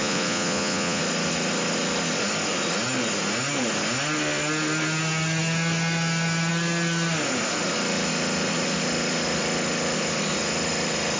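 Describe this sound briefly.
Evolution 20GX 20cc two-stroke gasoline model-airplane engine running loud with its propeller spinning, during a break-in run.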